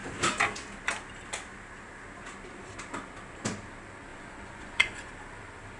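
A metal ladle clinking and knocking against the cooking pot and a plate as curry is dished out: several sharp separate clinks, the loudest just after the start and about four and a half seconds in.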